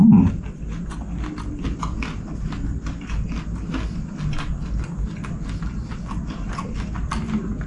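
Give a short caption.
Close-miked chewing of a mouthful of nasi goreng eaten by hand: many small, wet mouth clicks and smacks.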